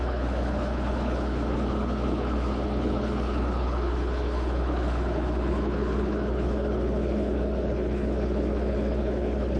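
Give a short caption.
Diesel engine of an Atlas Copco XAS186DD portable air compressor running steadily at idle, heard up close with the canopy open.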